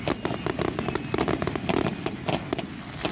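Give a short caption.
Fireworks display.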